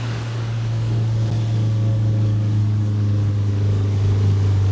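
Motorhome engine running with a steady low drone, heard from inside the cab as it drives up a steep mountain road.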